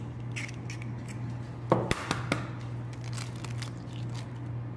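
Eggshells being cracked and pulled apart over a bowl: a few sharp cracks about two seconds in, with lighter crackles of shell elsewhere, over a steady low hum.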